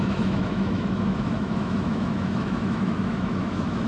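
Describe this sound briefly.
Two streamlined GM class diesel-electric locomotives, powered by EMD 567 two-stroke V16 diesels, running steadily as they pull away.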